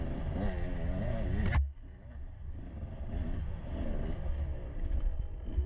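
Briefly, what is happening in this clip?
Enduro motorcycle engine revving up and down over and over as it is ridden over a rough forest trail, with the clatter of the bike over the ground.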